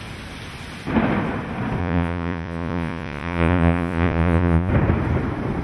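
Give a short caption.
Heavy rain and thunder in a severe thunderstorm.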